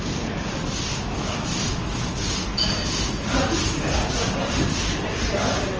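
Paint roller loaded with white paint rolling over a wall, a rhythmic rubbing at about three to four pulses a second. A short, faint high squeak comes about two and a half seconds in.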